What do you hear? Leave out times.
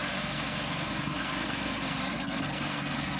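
Pressure washer's engine running steadily under the hiss of water jetting from a rotary surface cleaner's spinning spray bar onto concrete.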